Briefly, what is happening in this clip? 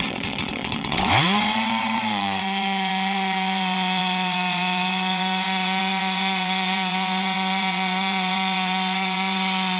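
Rebuilt Stihl MS460 two-stroke chainsaw idling.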